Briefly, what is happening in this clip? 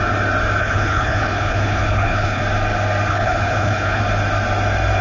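Belt-driven pillar drill with a two-stage V-belt and stepped-pulley drive, running steadily with no load. Its electric motor hums and the belts and pulleys whirr evenly.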